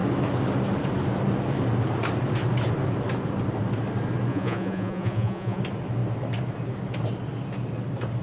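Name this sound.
subway train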